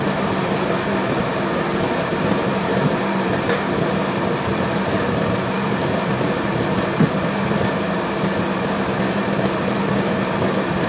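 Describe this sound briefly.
Hydraulic forging press running with a steady motor-and-pump hum and a hiss while it squeezes a glowing steel billet.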